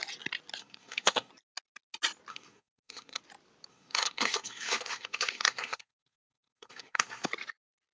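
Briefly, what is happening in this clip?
Folded paper of an origami tessellation crackling and rustling as it is flexed, twisted and squeezed by hand. The crisp crackles and ticks come in irregular spells with a few silent pauses.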